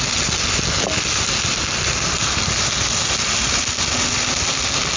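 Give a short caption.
Pork frying in a frying pan, sizzling steadily.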